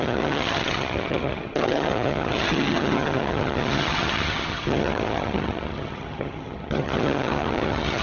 Rheinstraße, Berlin, Allemagne - New Year Eve Firework
Street fireworks at the passage of midnight on New Year Eve in the district of Friedenau, Berlin.
Recorded with Roland R-07 + Roland CS-10EM (binaural in-ear microphones)